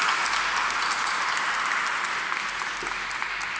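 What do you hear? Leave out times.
A small audience applauding, the clapping slowly dying away.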